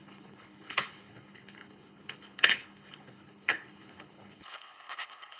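A few faint, separate clicks and taps of a DIP ROM chip's metal legs against a plastic chip socket as it is pushed in by hand, the loudest about two and a half seconds in. The chip will not seat easily because its legs are splayed wider than the socket holes.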